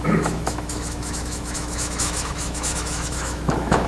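Marker pen writing on a paper flip chart: a run of short, quick scratchy strokes as words are written out, over a steady low hum.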